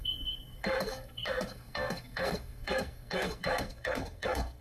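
Kawasaki jet ski's electric starter cranking on a booster pack, making a rhythmic rasping, clattering noise of about three to four strokes a second, with a short high beep early on. The owner traces the noise to the starter and takes the starter to be failing.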